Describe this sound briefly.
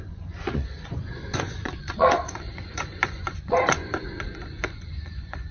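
Paint being stirred in a cup as it is thinned.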